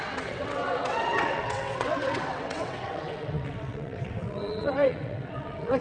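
Gym sounds between volleyball rallies: scattered voices of players and spectators, with short sharp knocks of a ball bouncing on the hardwood floor.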